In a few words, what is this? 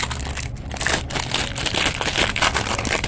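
card pack wrapper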